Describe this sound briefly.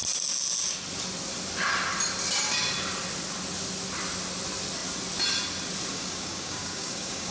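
Metal workshop handling noise: irregular clanks, ratcheting clicks and short hissing bursts as a part is set and clamped in a welding fixture, over a steady machine hum.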